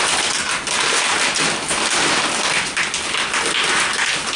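Clear plastic mattress wrap crinkling and rustling in irregular crackles as it is handled and pulled by hand.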